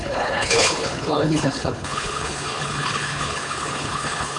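An electric motor, such as a kitchen appliance's, switches on suddenly about two seconds in and runs with a steady hum, after a moment of voices.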